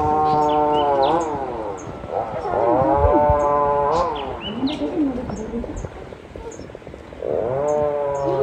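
An animal calling: three long, drawn-out calls, each holding a steady pitch before falling away at the end, with small birds chirping faintly in between.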